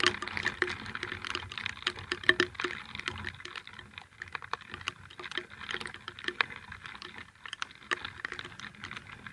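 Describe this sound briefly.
Rain pattering close to the microphone: a dense, irregular run of sharp ticks, with a faint steady hum underneath.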